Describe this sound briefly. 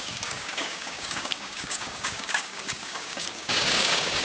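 Short knocks and clatter with voices as a wire animal cage is handled and carried.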